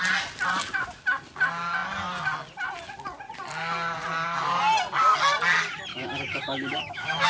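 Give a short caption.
A flock of poultry calling loudly, many honking calls overlapping in irregular bursts.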